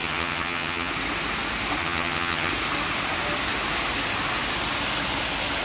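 Steady rush and splash of water in a koi pond fed by a small rock waterfall.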